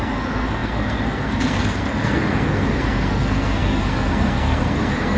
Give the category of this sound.
Soundscapes > Urban